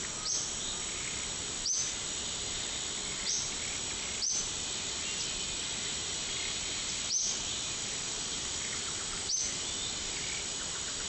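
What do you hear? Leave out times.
Outdoor natural ambience: a steady high-pitched insect drone.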